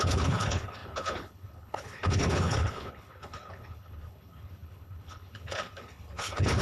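Honda EX5 Dream single-cylinder four-stroke engine being kicked over three times with the throttle wide open and a compression gauge in the plug hole, turning over without firing; each kick lasts about a second. The kick is very stiff, a sign of high cranking compression, which reads about 200 psi on this modified engine.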